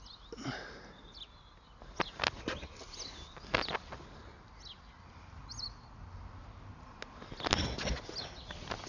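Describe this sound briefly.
Scattered soft knocks and rustles from a gardener shifting on a wooden plank while sowing seeds by hand into soil, with birds chirping now and then in the background.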